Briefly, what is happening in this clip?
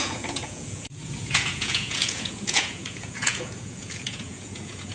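Sharp metallic clinks and knocks of an aluminium kadai being gripped and handled with pan tongs.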